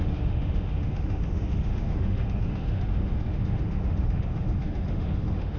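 Steady low rumble of riding a bicycle: wind and rolling noise on the rider's microphone, with no clear events standing out.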